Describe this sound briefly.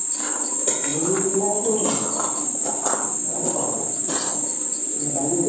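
A steady high-pitched hiss runs throughout, with a few light clicks and taps and faint voices in the background.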